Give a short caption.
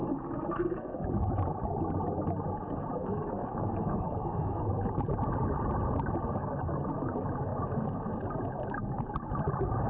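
Muffled underwater sound through a camera's waterproof housing.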